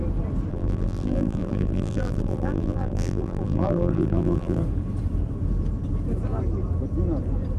Minsk, Zhdanovichi market - Morozhenoe
An icecream vendor roaming around the 'Fields of Wonder' (Поля чудес) at Zhdanovichi market